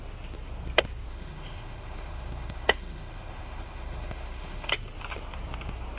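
Low steady hum with sharp, short clicks: one about a second in, one near three seconds, and a small cluster near five seconds.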